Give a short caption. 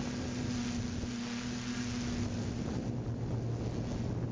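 Multirotor drone's electric motors and propellers humming steadily, heard through its onboard camera, with wind buffeting the microphone.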